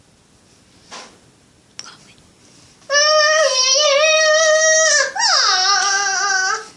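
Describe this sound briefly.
A child's high-pitched wordless voice.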